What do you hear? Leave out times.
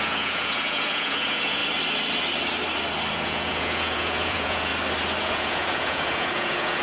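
Steady road traffic noise with heavy truck diesel engines running.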